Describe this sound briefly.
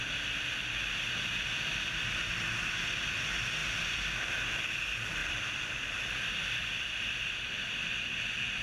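Sport motorcycle at speed on a track, heard from a camera mounted on the rider: a steady loud rush of wind with the engine note underneath, rising and falling in pitch through the lap.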